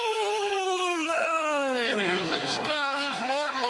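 A ring announcer calling out the winner's name in one long, drawn-out shout that slowly falls in pitch, with a second voice joining about a second in and shorter calls near the end, over a cheering arena crowd.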